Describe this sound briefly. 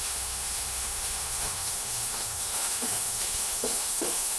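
Chopped onion, capsicum and green chilli sizzling steadily in hot oil in a nonstick wok.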